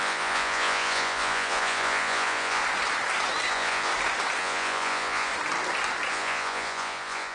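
Audience applauding steadily in a hall, many hands clapping at once, tapering off near the end.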